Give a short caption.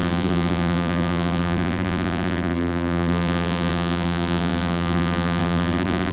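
Mini tractor engine running steadily under way with a fast, rattling beat.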